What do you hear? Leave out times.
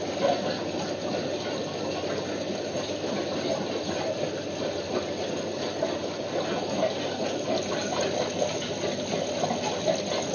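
Aquarium aeration and filters bubbling: a steady, fine, watery bubbling and trickling with small crackles throughout.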